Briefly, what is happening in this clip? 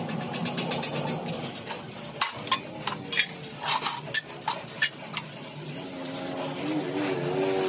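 Metalworking shop machinery running steadily.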